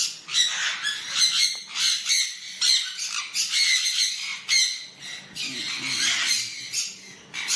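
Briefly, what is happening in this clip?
Severe macaw (chestnut-fronted macaw) squawking.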